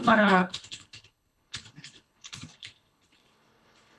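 Computer keyboard typing: quick keystrokes in three short runs, stopping about three seconds in.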